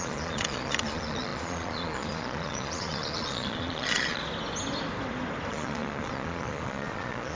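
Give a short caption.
Birds chirping and calling, short trills and chirps scattered throughout, over a steady outdoor background noise with a few sharp clicks.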